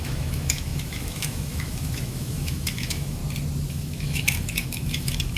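Light clicks and ticks of a small colour-changing Lightning McQueen toy car being handled in a child's fingers, with a quick cluster about four and a half seconds in, over a steady low hum.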